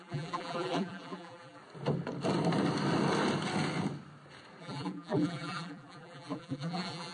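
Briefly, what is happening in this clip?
Movement and handling noise inside a small wooden box blind: irregular knocks and scrapes against the wood and rustling.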